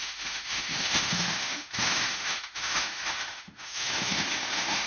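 Aluminium foil crinkling and rustling as it is folded and pressed around a fish fillet to make a foil parcel for the grill. It comes in several stretches with short pauses between them.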